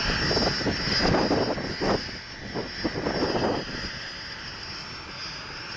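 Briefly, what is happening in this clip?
Helicopter's turbine engine running with a steady high whine and rotor noise.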